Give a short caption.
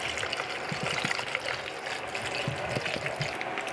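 Water poured from a plastic bottle into a plastic shaker cup, with handling clicks.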